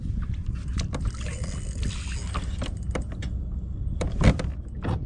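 Clicks, rattles and knocks of fishing tackle and a plastic kayak while a fish is played on a spinning rod and reel, over a steady low rumble. A sharp knock about four seconds in is the loudest.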